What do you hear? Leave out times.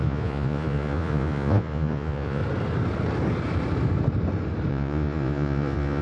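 Wind rushing over the microphone and road noise from a vehicle driving steadily along a paved road, with a faint engine hum underneath.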